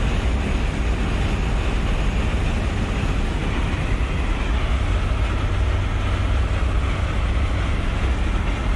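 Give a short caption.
Cabin noise of a 1981 Volkswagen Rabbit Convertible cruising at about 80 mph: the four-cylinder engine drones steadily, with road and wind noise.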